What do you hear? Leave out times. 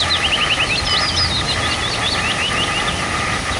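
A songbird singing faintly.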